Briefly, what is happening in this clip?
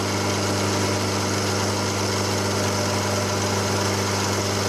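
Vertical milling machine running steadily.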